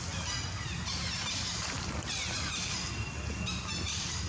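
Birds chirping, many short high calls that fall in pitch and overlap one another, over a steady low rumble.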